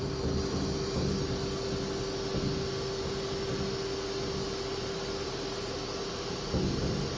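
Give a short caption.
CNC vertical mill (a 1995 Haas VF-3) cutting a metal block with an end mill.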